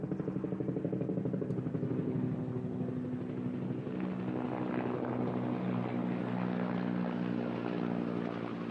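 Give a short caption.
Firefighting helicopter flying overhead.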